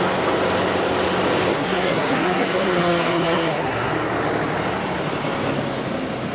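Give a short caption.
Tractor engines running as tractors drive along a lane.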